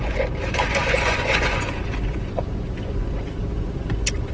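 Iced coffee being sipped through a plastic straw, a soft wet sucking sound mostly in the first two seconds, with a couple of faint clicks near the end, over a low steady hum.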